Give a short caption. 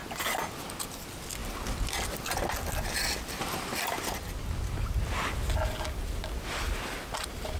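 Scattered clicks and knocks as kindling sticks are handled and laid on a steel pot stand in a metal fire bowl.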